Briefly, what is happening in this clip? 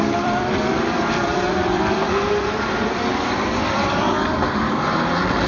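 Several IMSA WeatherTech race cars accelerating through the track, their overlapping engine notes rising in pitch as they pass one after another.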